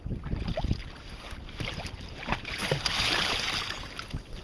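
Small waves lapping and slapping against a kayak's hull, with gusty wind buffeting the microphone; a louder rush of water hiss about three seconds in.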